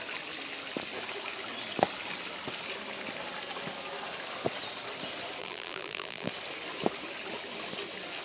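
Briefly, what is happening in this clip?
Shallow stream trickling and splashing over sandstone ledges at the rim of a waterfall, a steady watery hiss.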